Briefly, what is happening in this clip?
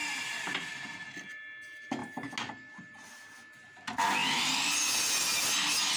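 Miter saw making three cuts through wooden stretcher-frame strips: each time the motor starts with a sudden burst, the blade runs through the wood.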